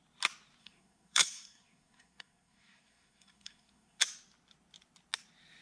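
AR-15 carbine being loaded and made ready: a magazine seated and the action worked to chamber a round. Four sharp metallic clacks with a few lighter clicks between them.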